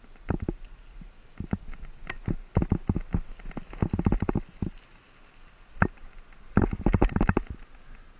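A 2007 Caloi 10 road bicycle rattling and clattering as it rides over a bumpy, rutted dirt and grass track, irregular bursts of sharp knocks over a low rumble.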